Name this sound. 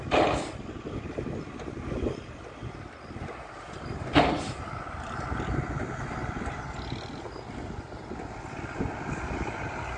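dump truck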